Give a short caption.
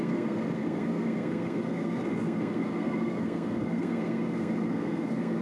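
Boeing 737-800 cabin noise from a window seat over the wing: the steady drone of the CFM56-7B turbofan engines and rushing airflow, with two faint steady high whines from the engines, as the jet flies its approach.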